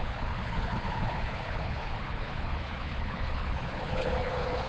cologne, merheim, traffic on highway a3
soundmap nrw: social ambiences/ listen to the people in & outdoor topographic field recordings
25 June 2009